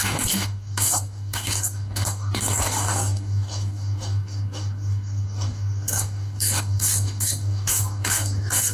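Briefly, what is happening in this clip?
A metal fork clinking and scraping against a stainless steel bowl of fried noodles, in irregular bursts, over a steady low hum.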